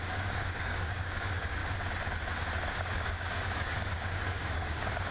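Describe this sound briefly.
Mil Mi-24 attack helicopter in low-level flight, heard from a camera mounted on its airframe: a steady, unbroken drone of its twin turboshaft engines and main rotor.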